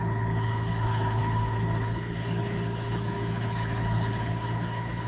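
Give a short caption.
Caterpillar 312B tracked excavator's diesel engine running steadily with a constant whine on top while the machine crawls onto a boat.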